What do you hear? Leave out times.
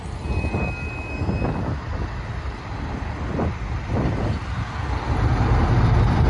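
Diesel engine of a long-hood conventional semi truck pulling a loaded flatbed, growing louder and deeper as the truck drives up close.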